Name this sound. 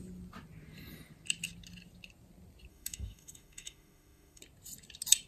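blister pack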